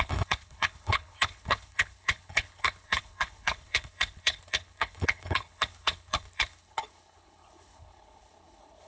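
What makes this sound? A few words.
wood batoning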